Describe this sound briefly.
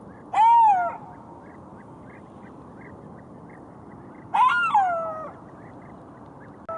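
Golden jackal calling.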